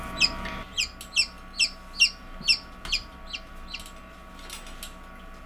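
Newly hatched chicken chick peeping over and over, about two short falling peeps a second. The peeps grow fainter and stop about five seconds in, over a faint steady hum.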